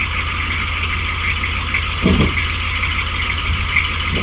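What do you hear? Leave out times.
Pickup truck engine idling loudly and steadily, with a few short knocks.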